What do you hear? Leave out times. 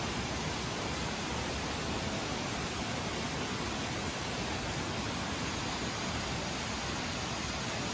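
Steady rushing of a waterfall pouring over a rock ledge and splashing onto the rocks and pool below.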